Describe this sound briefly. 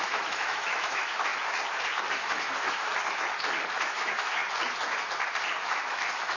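Auditorium audience applauding steadily, a dense even clapping that starts at once as the speech ends and keeps going.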